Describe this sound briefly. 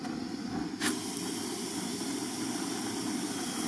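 Oxy-fuel cutting torch hissing as it burns into thick Hardox steel plate. The hiss grows steadily louder.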